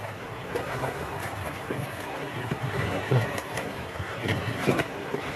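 Fast, shallow river current rushing, with irregular splashes of water around legs wading through it.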